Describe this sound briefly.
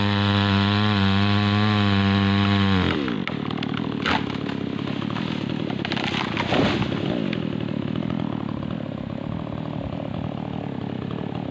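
Two-stroke chainsaw revved to high speed and cutting rubber-tree wood, its pitch dipping and recovering again and again as the chain loads in the cut.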